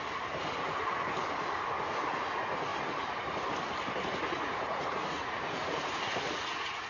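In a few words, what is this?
train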